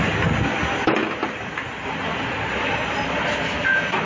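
Machine-shop noise: workshop machinery running steadily, with a sharp knock about a second in and another, smaller one near the end.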